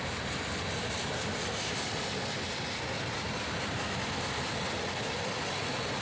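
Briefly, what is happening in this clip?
Coal gondolas of a freight train rolling past, a steady rumble and rattle of steel wheels on rail.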